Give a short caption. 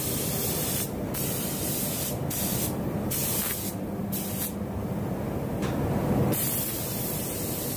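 Paint spray gun hissing steadily as it lays matte clear coat over a car body. The hiss breaks off briefly several times.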